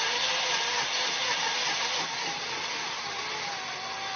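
Countertop blender motor running steadily, blending eggs, cottage cheese and banana into a smooth batter; its hum rises slowly in pitch as the mix turns smooth.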